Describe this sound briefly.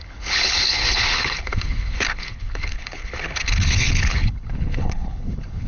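Handling noise picked up by a camera on a model glider's fuselage as the glider is lifted off the grass and held.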